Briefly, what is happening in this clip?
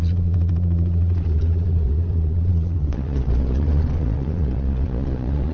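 Car cabin noise while driving: a steady low engine hum and road rumble.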